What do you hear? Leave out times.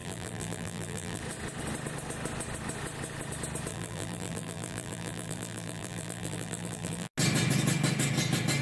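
Suzuki Satria 120 two-stroke single-cylinder engine running at a steady idle through a Bpazz standard-racing exhaust.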